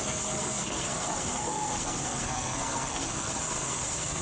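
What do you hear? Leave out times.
Steady high-pitched insect buzzing.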